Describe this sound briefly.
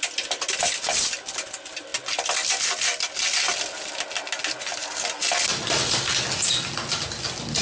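Plastic packing wrap crackling, rustling and tearing as it is cut and pulled off a new foldable table's wooden top and metal frame, with scattered clicks and knocks of the parts being handled.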